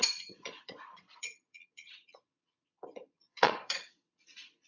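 A metal utensil clinking against a glass mixing bowl while an egg and vegetable mixture is stirred, a quick run of clinks at about four a second. After a short pause comes a louder knock and some softer scraping.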